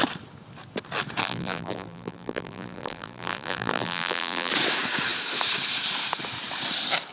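A snowboard sliding off over snow: a few clicks and knocks, then a steady hiss of the board running over the snow for about three seconds, which stops near the end.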